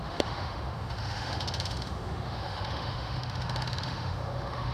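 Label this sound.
crane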